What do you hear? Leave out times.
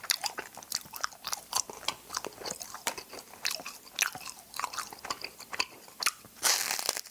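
Close-miked eating of popping-candy cotton candy: crunching and chewing, with dense, irregular crackling pops.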